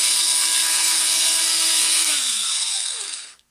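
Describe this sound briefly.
Cordless angle grinder test-run with no disc fitted: the motor's steady high whine winds down with falling pitch.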